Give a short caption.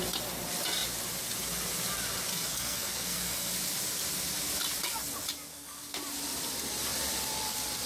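Metal spatula scraping and clanking against a steel wok as shredded cabbage and vegetables are stir-fried, over a steady sizzle.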